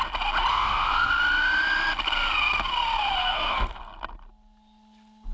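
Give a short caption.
RC car's motor and gears whining as it runs over a dirt track, the pitch climbing and falling with speed over a rumble from the bumps.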